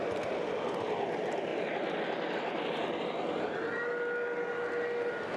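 O gauge model freight cars rolling past on the layout's track, a steady rumbling rush of wheels on rail. About four seconds in, a steady held tone sounds for just over a second.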